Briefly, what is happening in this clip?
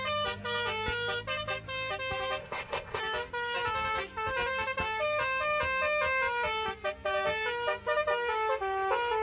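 Basuri multi-tone telolet air horn playing a tune: quick stepping notes, loud and nearly continuous.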